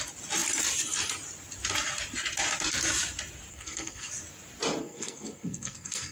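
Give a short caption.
Irregular clicks, taps and short rustles of hands handling a plastic switch-socket plate and its wires.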